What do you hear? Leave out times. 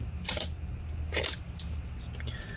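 Adhesive tape being pulled off a roll and torn into pieces.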